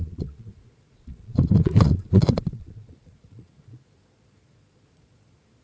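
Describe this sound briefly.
Microphone handling noise from a camera being moved about on rocks.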